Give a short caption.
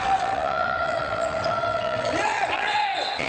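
Handball match in an echoing sports hall: a handball bouncing on the court floor and indistinct shouts of players.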